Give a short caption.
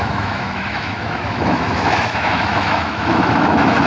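A Honda compact SUV's engine revving hard under load as it climbs a steep loose-dirt hill, with its tyres scrabbling and spinning on dirt and gravel.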